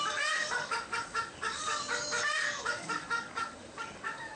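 Chickens clucking: a run of short clucks several a second, with louder, longer calls about half a second in and again midway.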